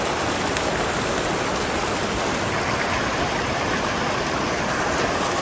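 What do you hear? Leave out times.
A shallow, rocky river running fast over boulders.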